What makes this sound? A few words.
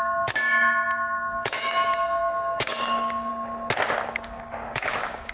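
pistol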